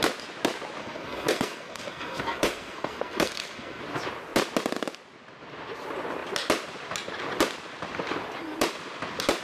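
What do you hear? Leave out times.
Professional aerial fireworks display.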